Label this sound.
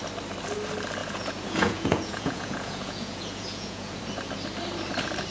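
tinsel rustling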